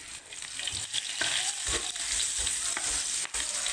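Minced garlic sizzling in hot oil in a frying pan, fried until fragrant, while a wooden spatula stirs and scrapes it around the pan. The sizzle grows louder about a second in, with scattered short scrapes of the spatula.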